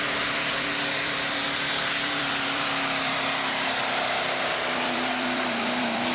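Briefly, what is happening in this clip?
Diesel pickup truck's engine running hard under full load while pulling a weight-transfer sled, with heavy exhaust and turbo noise.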